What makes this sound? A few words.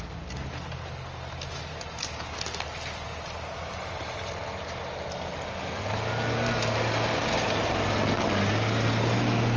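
jeep engine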